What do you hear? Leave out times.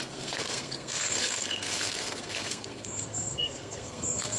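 Dry twigs crackling, snapping and rustling in irregular bursts as a white-tailed eagle works sticks into its nest with its beak. Thin, high bird calls come and go in the background.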